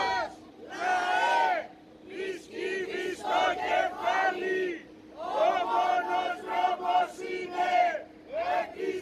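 Protesters chanting slogans in Greek, a series of shouted rhythmic phrases with short pauses between them, led through a megaphone.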